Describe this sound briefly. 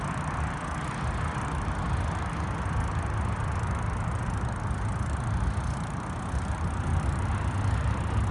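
Steady noise of a bicycle ride on a concrete path: low wind noise on the microphone over the sound of tyres rolling.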